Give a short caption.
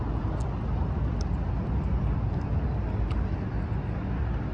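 Outdoor city ambience: a steady low rumble of traffic and wind on the microphone, with a few faint, short high ticks scattered through.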